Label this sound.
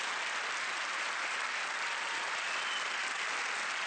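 applause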